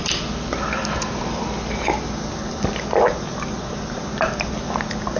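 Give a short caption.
Close-up eating sounds: a fork clicking and scraping on a plate and crisp salad being bitten and chewed, in scattered irregular clicks and crunches.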